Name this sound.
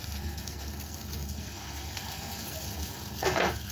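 ladle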